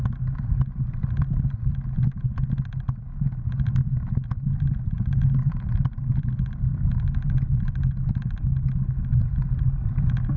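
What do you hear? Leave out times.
Mountain bike ridden over a rough, leaf-covered dirt trail: a continuous low rumble of wind and tyres, with frequent rattles and clicks from the bike.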